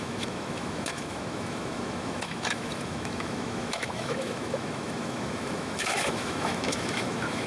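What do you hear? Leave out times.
Shovel digging in a wet, stony hole.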